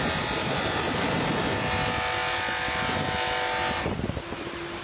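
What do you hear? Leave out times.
Polishing machine running with a Scania 164 engine cover pressed against its spinning buffing wheel, a dense whine made of many tones.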